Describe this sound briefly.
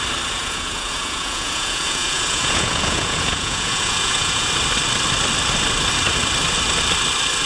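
Steady drone of a propeller aircraft's engines heard inside the cabin at an open jump door.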